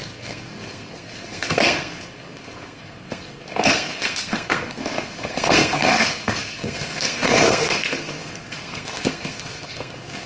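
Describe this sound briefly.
Cardboard and clear plastic packing film crinkling and crackling as a parcel is cut open with scissors and pulled apart, in irregular rustles with sharp snaps and clicks.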